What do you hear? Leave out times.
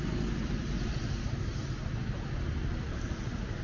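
Car driving with a steady low engine and road rumble that swells and eases slightly.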